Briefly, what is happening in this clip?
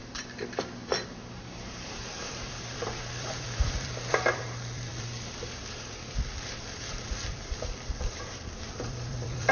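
Fried rice sizzling in a hot sauté pan, freshly seasoned with a soy-sauce-and-dashi mix.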